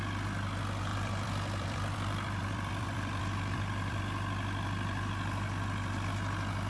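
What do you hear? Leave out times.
Sonalika DI 750 DLX tractor's diesel engine running steadily while pulling a rotary tiller through the soil, with a steady low drone.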